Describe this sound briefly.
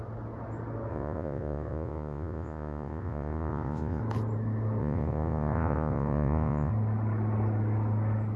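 Airliner's engines droning as the plane passes low overhead on its approach, a steady low hum that grows gradually louder as it nears.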